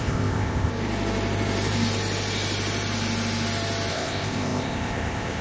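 Caterpillar 320GC excavator's diesel engine running steadily with an even low hum, heard from inside the cab.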